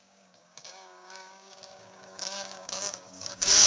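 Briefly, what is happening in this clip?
Rally cars racing past one after another on a tarmac special stage, engines revving hard with the pitch rising and falling through the gears.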